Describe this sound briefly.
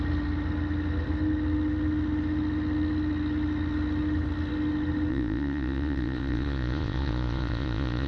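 The diesel engine of a 1979 Allis-Chalmers 715B backhoe runs at a steady, high engine speed while the loader bucket pushes snow.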